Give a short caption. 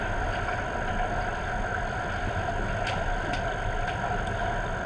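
Steady underwater ambience of a swimming pool picked up by a camera in its waterproof housing: an even hum with several steady tones, and faint clicks now and then.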